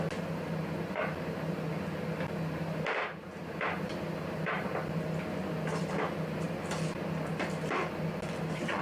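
Hard plastic clacks and knocks as drink bottles and cartons are set into and moved around clear acrylic organizer bins, about seven separate knocks at uneven intervals, the loudest about three seconds in, over a steady low hum.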